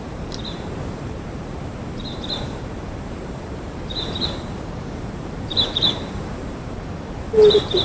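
A bird calling over and over, a short high double note about every two seconds, five times. A lower, louder sound comes with the last call near the end.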